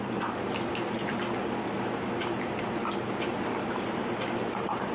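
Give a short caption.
A Brittany spaniel and a Bengal cat play-wrestling.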